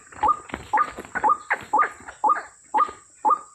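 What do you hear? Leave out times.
White-breasted waterhen (ruak-ruak) calls.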